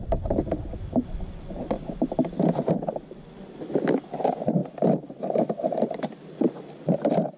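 Hard plastic organizer cups of a RIDGID tool box being lifted out and set into place, giving repeated short plastic clicks and knocks in small clusters.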